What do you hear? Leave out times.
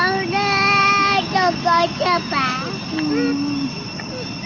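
Infant long-tailed macaque calling.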